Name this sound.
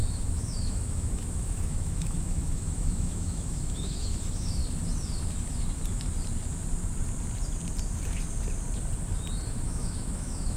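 birds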